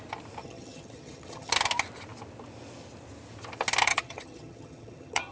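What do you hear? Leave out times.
Torque wrench's ratchet head clicking in three short bursts as intake plenum bolts are tightened.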